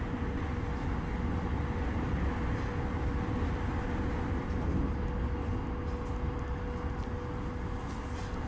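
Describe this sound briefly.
Running noise heard inside a JR East E217 series electric train cruising between stations: a steady rumble of wheels on rail with a steady hum.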